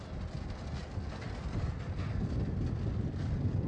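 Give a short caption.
Forklift engine running as it slowly tows an unpowered railcar along dock rails, with wind rumbling on the microphone.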